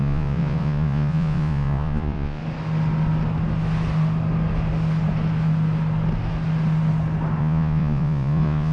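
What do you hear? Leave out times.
A boat's outboard motor running steadily at cruising speed, a constant low hum, with a rush of wind and water as the hull moves.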